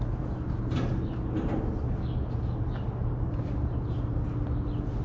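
Outdoor ambience: small birds chirping in short, scattered calls over a steady low hum.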